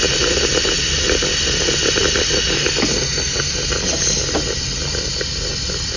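Steady hissing noise with faint light ticks scattered through it.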